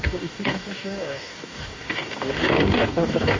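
Men's voices talking quietly, with a single sharp click about three-quarters of half a second in and a short burst of noise near three seconds.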